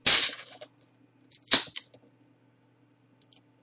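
A can of Murphy's Irish Stout being cracked open: the pull-tab pops and gas hisses out in a loud burst just after the start, followed about a second and a half later by a second, shorter sharp snap.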